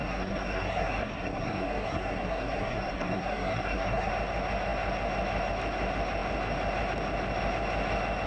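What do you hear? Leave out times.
EMD diesel locomotive running steadily while standing.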